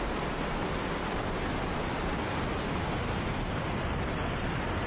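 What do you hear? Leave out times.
Steady rushing of a fast-flowing river through rapids.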